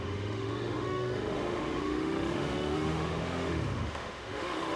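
KTM 1290 Super Adventure's V-twin engine pulling under acceleration, its revs climbing for nearly four seconds. About four seconds in the revs drop briefly with an upshift, then the engine pulls again at lower revs.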